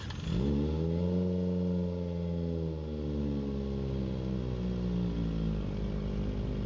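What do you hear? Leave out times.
Kawasaki Ninja ZX-25R's 250 cc inline-four engine through an aftermarket slip-on exhaust, revved on the stand.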